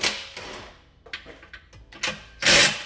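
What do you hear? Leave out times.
A wrench tightening exhaust fasteners in a series of short bursts of rapid clicking.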